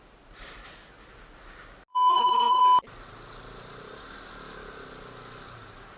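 A loud, steady, single-pitched bleep lasting just under a second, about one and a half seconds in, edited into the track with the original sound cut out around it, as used to censor a word. Before and after it, only faint wind and road noise.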